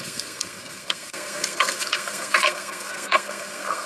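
Steel hammer head being handled and set down on a wooden board: about five sharp, irregular clicks and knocks of metal on wood, clustered in the second half.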